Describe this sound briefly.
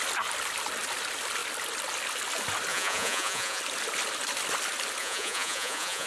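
Shallow stream running over rocks: a steady burbling rush of water.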